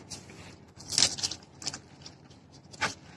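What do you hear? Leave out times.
Irregular rustling, crinkling and light clicks from hands rolling a rice-and-seaweed roll in a bamboo sushi mat, one hand in a thin plastic glove.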